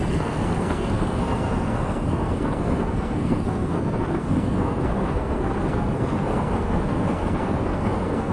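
Steady wind rush buffeting the microphone of a camera riding along on a moving motorbike, with road and engine noise mixed in beneath.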